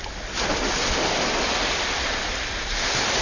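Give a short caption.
Small sea waves washing in at the shore.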